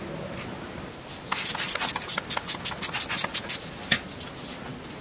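Small handling sounds on a plastic digital-watch module: a quick run of a dozen or so scratchy clicks, about five a second, starting about one and a half seconds in, then one more click a little later, as gloved fingers and tweezers work the LCD in its frame.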